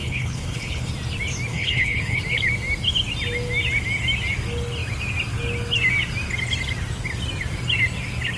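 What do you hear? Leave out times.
Many small birds chirping and calling continuously in a dense chorus of quick high chirps, over a steady low background rumble.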